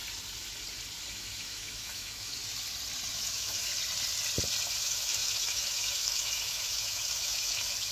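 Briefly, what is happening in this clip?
Steady kitchen hiss of a running tap and food frying in oil in a pan.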